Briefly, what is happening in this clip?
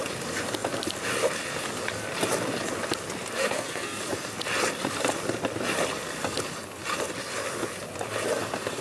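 A person crawling face down over stone paving: steady scraping and rustling of cloth dragging on the stone, with many small irregular clicks.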